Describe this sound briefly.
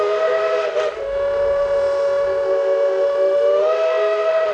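Narrow-gauge steam locomotive working with rapid rhythmic beats.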